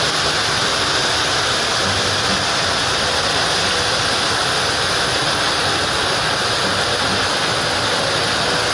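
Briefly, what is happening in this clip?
Waterfall: many thin streams of spring water falling from a moss-covered rock dome and splashing into a shallow pool, in a steady, unbroken rush.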